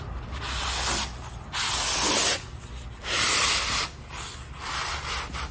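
Cloth headliner being pushed along a thin metal bow as the rod slides through its sewn-in loop, the fabric swishing against the rod in several separate pushes of about a second each.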